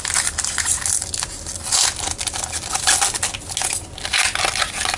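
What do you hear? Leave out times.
Foil wrapper of a Panini Chronicles trading-card pack being torn open by hand and crinkled.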